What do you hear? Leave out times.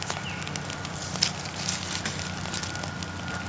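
Wood campfire crackling, with sharp irregular pops and snaps from the burning logs. Faint bird chirps sound now and then in the background.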